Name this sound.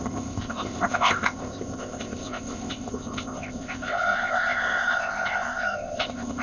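rooster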